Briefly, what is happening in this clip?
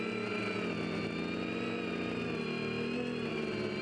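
Quadcopter's Tiger Motor MT2216-9 1100kv brushless motors and APC 9x4.7 propellers whining, several close pitches rising and falling together as the throttle changes in flight.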